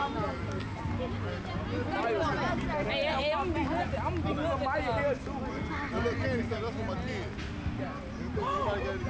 Washington Park, South Doctor Martin Luther King Junior Drive, Chicago, IL, USA - bud biliken picnics